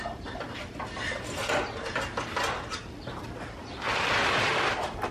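A trowel scraping wet cement mortar in a metal basin: one rough scrape about a second long past the middle, after a single sharp knock about one and a half seconds in.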